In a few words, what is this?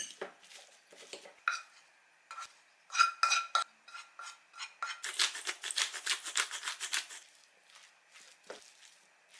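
frying pan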